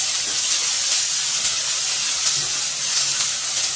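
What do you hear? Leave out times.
Chopped onions, tomatoes and ground spices sizzling in hot oil in a steel kadhai, with a spatula stirring and scraping through the masala.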